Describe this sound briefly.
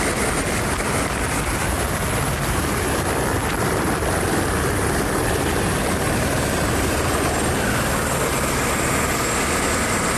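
Light turbine helicopter landing close by.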